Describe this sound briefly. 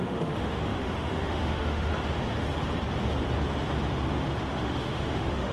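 Heavy-duty tow truck's diesel engine running steadily with the old semi tractor hitched to its under-lift boom.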